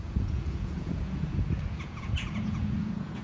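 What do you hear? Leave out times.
A few short bird chirps over an uneven low rumble on the microphone.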